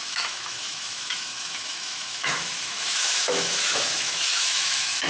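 Crushed tomatoes and butter sizzling in a wok while a wooden spoon stirs them, with a few sharp knocks of the spoon against the pan. The sizzle grows louder about halfway through, as the stirring picks up.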